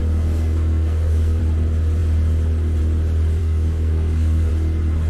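Small boat's engine running steadily while underway, a constant low drone with an unchanging pitch.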